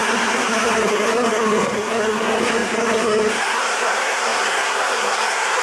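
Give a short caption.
Honeybees buzzing thickly all around, a steady dense hum from a swarm of bees in the air.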